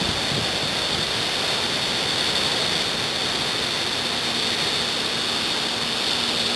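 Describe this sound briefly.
Steady rushing noise of breaking surf and wind.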